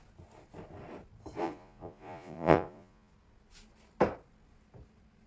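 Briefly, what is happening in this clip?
Rested bread dough being worked by hand in a bowl: irregular soft slaps, squelches and knocks against the bowl.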